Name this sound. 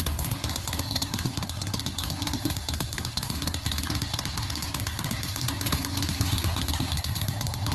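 motorcycle engine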